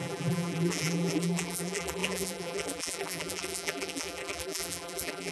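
Side cutters snipping the excess component leads off the underside of a soldered circuit board: a quick, irregular run of sharp clicks, one snip after another, starting about half a second in.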